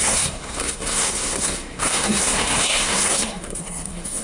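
Plastic bags and wrapped packets rustling and crinkling as a hand rummages through a cluttered drawer, in two spells, the second starting about two seconds in and lasting over a second.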